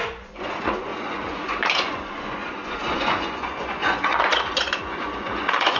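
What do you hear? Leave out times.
Refrigerator door ice dispenser dropping ice cubes down its chute into a glass, a continuous clatter of knocking ice.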